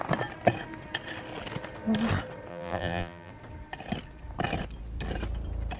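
About a dozen irregular sharp clicks and knocks of hard objects, over faint steady background tones.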